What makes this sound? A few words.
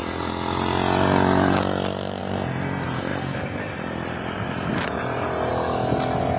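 motorcycle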